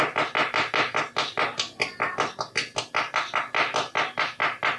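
The crisp, deep-fried pastry crust of an aloo samosa crackling as fingers squeeze it, in a quick, even run of crunches about six a second. The crackle is the sign of a very crispy crust.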